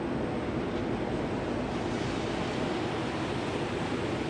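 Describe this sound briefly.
Steady rushing noise of heavy rain falling, even and unbroken, with no distinct pitched sounds.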